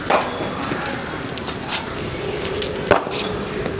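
A few sharp knocks from cricket batting practice: the bat and pads moving through sweep shots. The loudest is a single sharp crack a little over two and a half seconds in, likely the bat striking the ball or the pitch.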